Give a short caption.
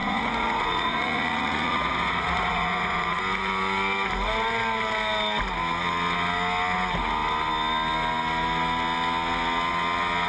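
Kawasaki Ninja 250 race bike's parallel-twin engine running at high revs, heard onboard over steady wind rush on the microphone.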